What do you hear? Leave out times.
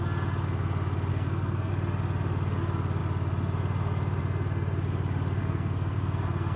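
Single-cylinder petrol engine of a Rabbit Mower ride-on lawn mower running steadily at mowing speed, with an even low hum.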